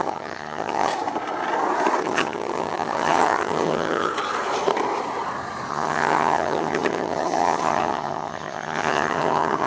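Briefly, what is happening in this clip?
Skateboard wheels rolling on a concrete bowl, the sound swelling and fading as the rider carves up and down the walls.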